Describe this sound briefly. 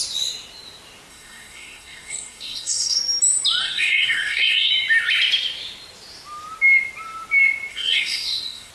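Birds chirping and singing: many quick, high chirps and trills in overlapping bursts, with a few brief lulls.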